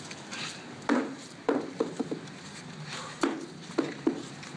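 A rubber ViPR training tube being tossed and knocking against asphalt: a series of sharp knocks, five loud ones with a few smaller ones between them.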